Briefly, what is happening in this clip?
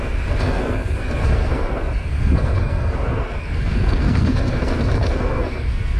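Wind rushing over an action camera's microphone as a mountain bike runs down a dirt jump trail, its tyres rolling and the bike rattling, with several thumps from bumps and landings.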